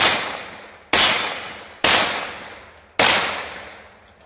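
Four single shots from a CZ Scorpion EVO 3 carbine, about a second apart, each sharp crack trailing off over most of a second.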